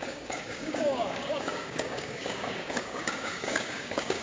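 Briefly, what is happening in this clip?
Pickleball paddles hitting a plastic pickleball, sharp pops at irregular intervals through a rally, with more hits from neighbouring courts. The pops echo in a large indoor hall over the chatter of players' voices.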